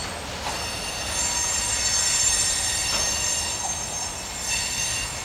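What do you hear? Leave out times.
Freight cars, tank cars and covered hoppers, rolling slowly past with a steady low rumble of wheels on rail.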